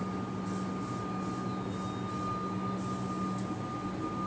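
Comeng electric suburban train pulling away from the platform, with a steady electric hum and a constant higher whine over its rumble.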